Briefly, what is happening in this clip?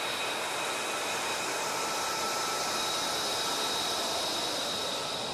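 F-35 Lightning II's F135 turbofan running as the jet taxis past: a steady high whine over a rushing jet noise.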